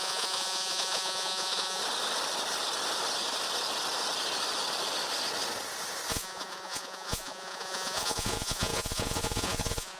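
Small F1 volcano fountain firework burning on the ground: a loud, steady hiss of spraying sparks for about six seconds. Then two sharp cracks, and near the end a dense burst of crackling that cuts off suddenly.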